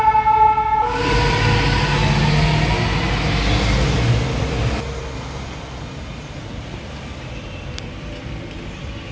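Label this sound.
siren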